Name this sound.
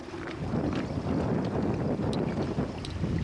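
wind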